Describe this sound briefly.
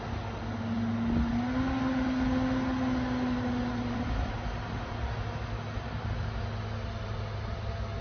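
Hyster S120FTS forklift engine running as the mast raises the forks.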